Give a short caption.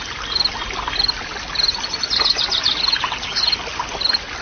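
Running water, like a stream, flowing steadily with birdsong over it.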